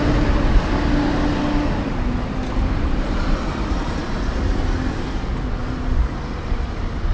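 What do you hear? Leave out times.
A diesel city bus running close by amid street traffic.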